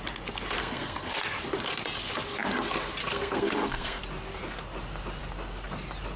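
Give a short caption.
Paper coffee filter rustling as it is folded and fitted into a pour-over dripper.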